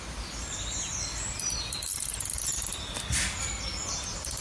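Clockwork wind-up toy being wound, two bursts of rapid ratcheting clicks, with a single click between them. Birds sing faintly in the background.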